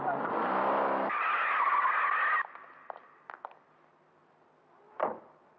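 Car skidding to a stop, tyres squealing for about two and a half seconds before cutting off sharply; a few faint clicks follow.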